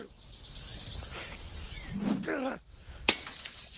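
A sudden sharp crash like something breaking, about three seconds in, after two short vocal exclamations.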